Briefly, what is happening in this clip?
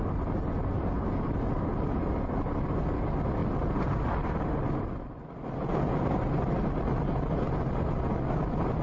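Steady road, tyre and engine noise of a car driving at speed, picked up inside the cabin by a dashcam, with wind noise on the microphone.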